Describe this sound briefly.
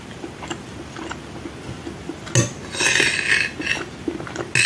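Metal cutlery scraping and clinking against a plate while food is scooped up.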